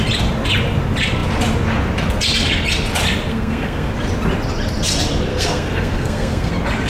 Cra., Bogotá, Colombia - Suba - Barrio Popular
Barrio Popular en la localidad de Suba (Suba los Monarcas)